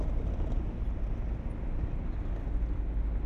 Berlin: Vermessungspunkt Friedel- / Pflügerstraße - Klangvermessung Kreuzkölln ::: 29.05.2012 ::: 13:18